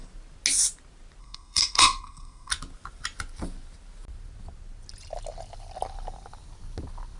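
A can of pale ale snapped open with a short hiss from the ring pull, then two sharp clicks a second later. A few seconds on, the beer is poured quietly into a glass.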